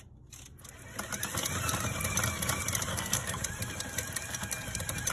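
Commercial 8-quart stand mixer starting up about a second in with a rising whine, then running steadily as its flat paddle beats softened butter in the steel bowl.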